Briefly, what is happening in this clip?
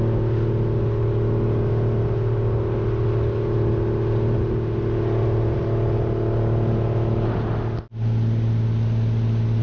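Passenger bumboat's inboard engine running steadily underway, a loud, even hum with a low drone.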